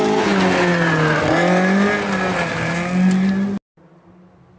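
Rally car's engine running hard as the car comes through a gravel bend, its pitch dipping and climbing again about one and a half seconds in. The sound cuts off abruptly about three and a half seconds in.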